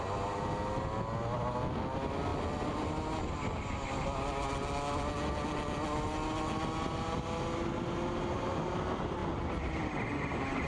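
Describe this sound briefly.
Rotax Max kart's 125 cc two-stroke single-cylinder engine at racing speed, its pitch climbing and dropping several times as the driver accelerates out of corners and lifts into them.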